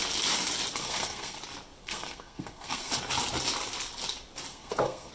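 Rustling and crinkling of packaging being handled, with scattered light taps and one sharper knock about five seconds in.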